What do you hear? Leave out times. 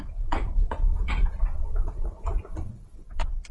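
A coarse-thread screw being driven by hand with a large screwdriver into a Corsair radiator's fan-mounting holes.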